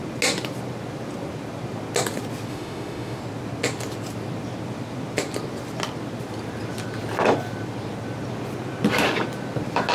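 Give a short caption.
Scissors snipping paper: a few separate snips.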